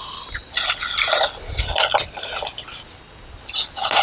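Popcorn crunching and rustling as it is scooped with a spoon from a camping pot and eaten, in three short spells with a couple of sharp clicks.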